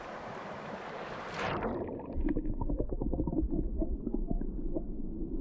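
Rushing river water. About one and a half seconds in, it turns muffled as heard from underwater: a low rumble of the current with many small clicks and ticks.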